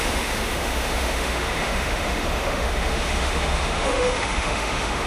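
Steady noise of heavy, gridlocked city traffic (cars, SUVs and buses), with a strong low rumble, heard from a bicycle riding between the vehicles.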